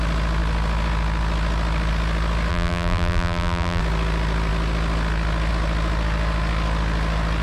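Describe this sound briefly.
Cessna 140A's four-cylinder Continental engine being started.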